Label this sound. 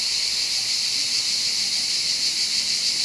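cicadas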